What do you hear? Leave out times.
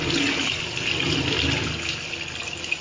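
Tap water streaming from the inlet of an LG top-load fully automatic washing machine into its tub and splashing onto wet laundry as the machine fills. A steady splashing hiss.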